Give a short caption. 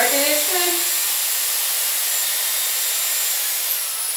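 Dyson Airwrap with its curling barrel attached, blowing air steadily.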